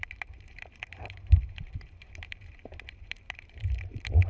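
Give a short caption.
Underwater ambience heard through a camera's waterproof housing: a dense crackle of fine clicks over a low rumble.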